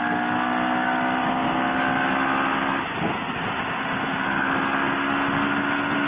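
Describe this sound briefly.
CFMoto CL-X 700's parallel-twin engine running at a steady cruising pitch over wind rush.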